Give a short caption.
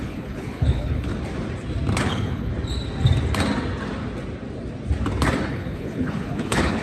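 Squash rally on a glass court.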